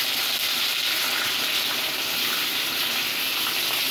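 Sliced onions sizzling as they go into hot mustard oil in a kadhai with whole spices: a steady frying hiss.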